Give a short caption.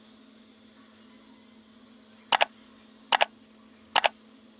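Batter balls frying in shallow hot oil in a nonstick pan, a steady faint sizzle, with occasional sharp clicks as a knife cuts the batter off at the bottle's plastic spout.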